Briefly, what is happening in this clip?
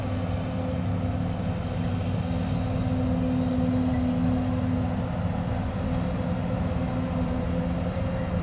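Combine harvesters running steadily in the field, a loud, even machine hum with a constant engine note.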